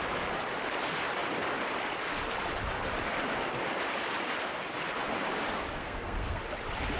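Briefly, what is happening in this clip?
Small Chesapeake Bay waves breaking and washing up a sandy beach.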